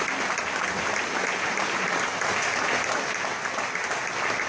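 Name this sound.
applause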